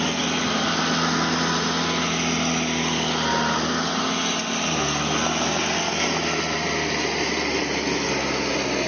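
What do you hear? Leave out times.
Diesel engine of heavy construction machinery running steadily.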